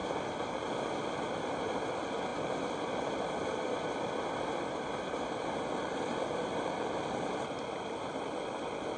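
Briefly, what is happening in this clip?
Vintage Primus pressure stove burning with a steady roar while heating water for coffee.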